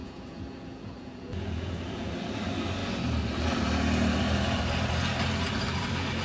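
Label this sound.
motorcycle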